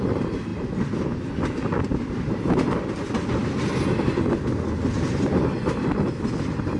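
Intermodal freight train of double-stack container well cars rolling past close by: a steady rumble and rattle of wheels on rail, with irregular clacks as the wheels pass over the track.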